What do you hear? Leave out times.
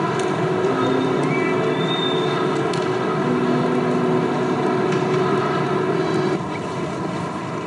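A steady drone of several held tones over a low rumble, with a few brief higher tones entering and leaving.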